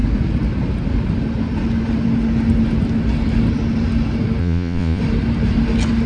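Locomotive-hauled intercity passenger train approaching along the track: a low rumble, with a steady hum coming in about a second in and growing stronger as it nears.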